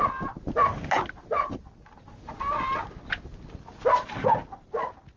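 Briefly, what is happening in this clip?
Chickens clucking in short, irregular calls.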